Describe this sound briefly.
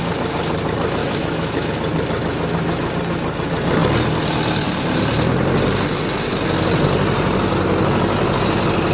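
Ford 861 tractor's freshly rebuilt four-cylinder diesel engine pulling a ripper through the ground in low gear, working steadily under load.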